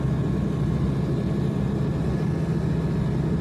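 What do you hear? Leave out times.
Single-engine ultralight aircraft's engine and propeller droning steadily in flight, heard from inside the cockpit.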